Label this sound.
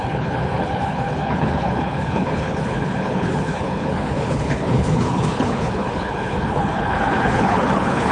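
metro train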